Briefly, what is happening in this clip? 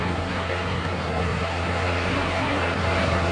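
Tractor diesel engines working under load. First the Fendt 718 Vario pulls a power harrow and drill, fainter.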